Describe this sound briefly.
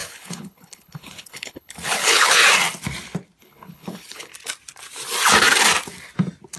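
Masking tape being pulled off the roll in long strips.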